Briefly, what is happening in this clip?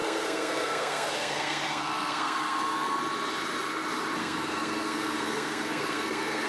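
Single JetCat turbine of a large radio-controlled CH-53 Super Stallion model helicopter running with a steady high whine over the rotor noise.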